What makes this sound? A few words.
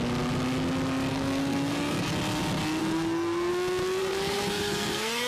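motorcycle exhaust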